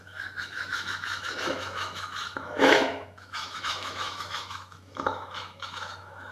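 Manual toothbrush scrubbing teeth in quick back-and-forth strokes, bristles rasping, with one short, louder noise a little over two and a half seconds in.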